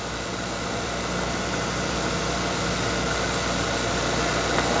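Steady hiss with a low hum underneath, even throughout: background noise of the room and the recording, with no one speaking.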